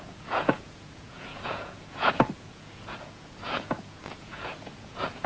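A knife whittling a piece of wood: repeated short scraping cuts, each ending in a sharp click, roughly one a second.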